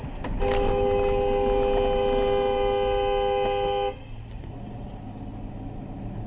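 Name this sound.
car horn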